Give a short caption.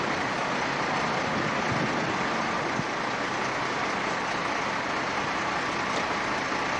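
Diesel engine of a Peterbilt tractor-trailer running as the truck drives slowly closer, under a steady, even noise.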